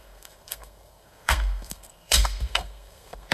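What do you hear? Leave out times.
Hatchet splitting kindling on a wooden chopping block.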